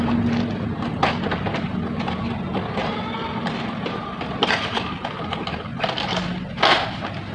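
Large hard-plastic toy building blocks knocking against each other and the styrofoam tray as a kitten bites and paws at one. There are a few separate sharp knocks, the loudest near the end.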